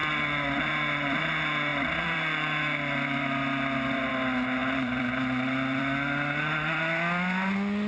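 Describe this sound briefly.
Yamaha YZ85 single-cylinder two-stroke engine in a Honda RS125 race bike, revving hard through the gears. The pitch climbs with a brief dip at each of three quick upshifts, drops off with downshift blips as the bike slows.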